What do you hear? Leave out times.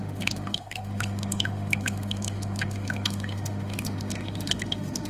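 Aquarium air bubbler sending up a constant stream of bubbles that pop and drip at the surface, over the steady low hum of a vibrating fish-tank filter.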